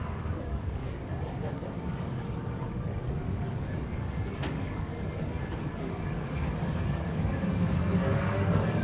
297 Queen St, Auckland 1010, New Zealand
A common typical Auckland arcade in New Zealand bustling with the life of children on holiday.
28 September 2010, ~13:00